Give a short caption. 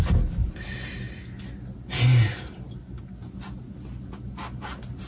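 Knocks of radishes and a knife against a stainless-steel sink.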